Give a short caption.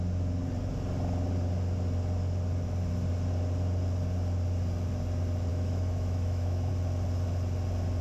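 Piper Arrow's single piston engine and propeller at takeoff power, a steady low drone heard from inside the cockpit through the takeoff roll and into the climb.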